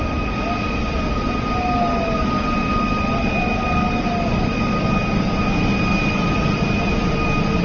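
Launch of a warship down a slipway: a siren sounds one long, steady high note over a loud rumbling noise and crowd shouting, with a few short falling whistle-like calls in the first half.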